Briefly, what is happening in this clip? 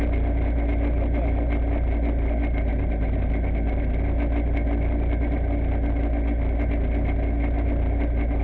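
Volkswagen Gol N1 rally car's engine idling steadily, heard from inside the cabin while the car stands still.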